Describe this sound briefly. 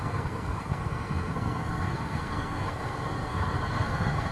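Motorcycle engine running steadily, with a low rumble.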